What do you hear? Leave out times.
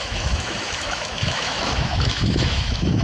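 Small waves lapping and washing up a shingle beach.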